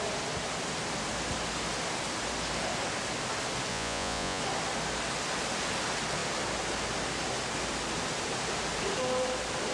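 Steady rushing and splashing of swimming-pool water, an even hiss that holds at the same level throughout.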